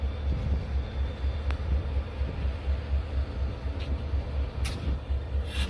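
Diesel locomotives idling with a low, evenly pulsing rumble, with a few short hisses near the end.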